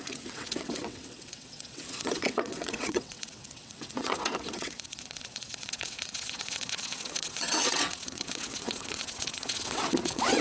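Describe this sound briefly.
Cooking-prep handling noises: plastic packaging crinkling and being torn, with a few light clinks.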